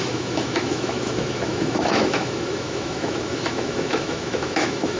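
A Corsair laptop RAM module being pressed into a memory slot of a 27-inch 2011 iMac: a few faint handling ticks, then two sharp clicks about two and a half seconds apart as the module latches into the slot on each side.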